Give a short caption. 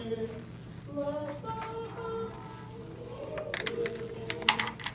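Classroom chatter: children's voices talking in the background.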